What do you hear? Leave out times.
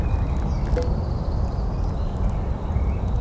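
Hot water poured from a camping pot into a small cup of fresh herb leaves, heard as a steady rush of noise, with a few faint crackles.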